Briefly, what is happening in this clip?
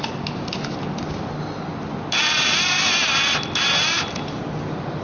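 Cordless drill-driver driving screws to fix a wall switch's mounting frame into the wall box, its motor whining in short bursts.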